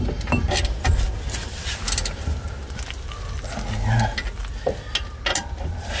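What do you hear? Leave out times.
Scattered faint metallic clicks and taps from steel bolts being threaded into a brake caliper carrier and turned in by hand before being torqued down.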